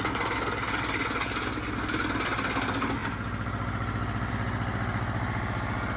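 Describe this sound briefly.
Tractor engine running steadily to drive a PTO drum wood chipper.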